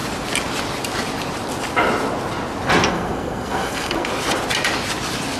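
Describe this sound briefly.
Pliers working a hose clamp on a transmission oil hose: scattered small metallic clicks.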